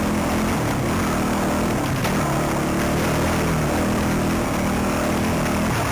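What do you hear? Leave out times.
Enduro motorcycle engine running hard with the revs constantly rising and falling as the bike works along a rough, muddy trail.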